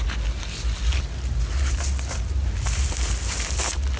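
Cast net's mesh rustling and scraping against dry ground as it is handled and lifted, in short irregular scratchy rustles, with a sharper, louder rustle about three and a half seconds in.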